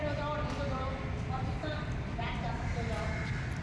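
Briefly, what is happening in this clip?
Indistinct talking by several people, over a steady low background rumble.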